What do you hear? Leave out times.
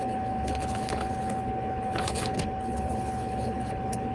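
Camper air conditioner running on low: a steady hum with a constant high tone. Papers are shuffled and rustled over it, with a few short sharp crinkles.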